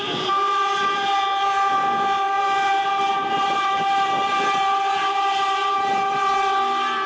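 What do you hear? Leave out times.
Car horns sounding together in one long, unbroken chord of steady tones, a celebration cavalcade of honking, with scattered knocks and a few short shouts over it.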